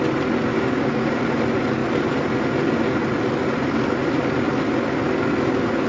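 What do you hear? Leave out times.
Heavy diesel truck engine idling steadily.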